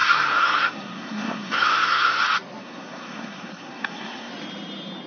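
Static hiss from a Belson MP3/FM receiver panel's speaker output as its front buttons are pressed: two loud bursts, the second ending a little over two seconds in, then a fainter steady hiss with a low hum and a single click about three and a half seconds in.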